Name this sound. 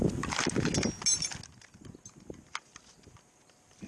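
chainsaw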